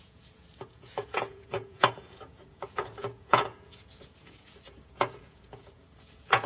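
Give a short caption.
Melling M-390HV oil pump clinking and knocking against the crankshaft nose and engine block as it is pushed and turned to line its rotor flats up with the crankshaft flats.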